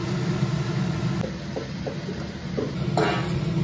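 Steady low rumbling hum of a gas stove burner under an aluminium pot of boiling water, with a few soft knocks around the middle and a brief pitched sound near the end.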